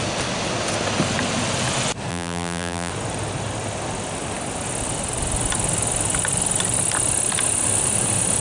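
Outdoor ambience with insects buzzing in a steady high-pitched drone that builds up from about halfway through, with a few faint ticks. The background drops abruptly about two seconds in.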